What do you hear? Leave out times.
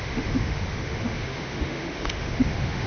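Gusty storm wind buffeting the microphone in a low rumble that swells and eases, with surf breaking on the beach behind it.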